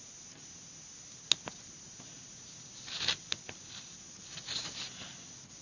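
Handling noise from a Samsung Galaxy Golden flip phone being operated by hand: a few sharp clicks in pairs as its keys are pressed, with soft rubbing of fingers on the phone, over a steady faint hiss.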